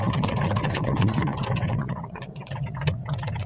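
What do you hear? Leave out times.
Ice blocks being handled and stacked into the brine tank of a homemade ice-making machine.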